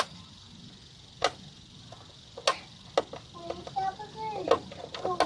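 Push button of an ACE-TECH PWM solar charge controller clicking as it is pressed again and again, about six sharp clicks roughly a second apart. Each press steps the controller to its next setting while it is being reprogrammed.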